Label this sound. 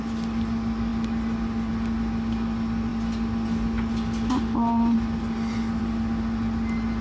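hum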